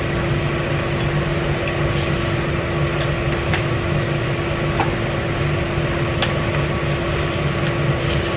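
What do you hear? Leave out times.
A steady machine hum with a constant low tone, unchanging throughout, with a few faint light clicks over it.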